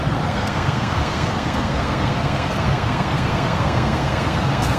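Steady, continuous rumble of heavy winter surf breaking on the beach, with no single wave standing out.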